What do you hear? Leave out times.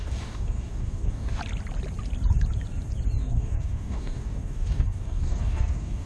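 Kayak paddle dipping and splashing in lake water, a few separate strokes, over a steady low rumble.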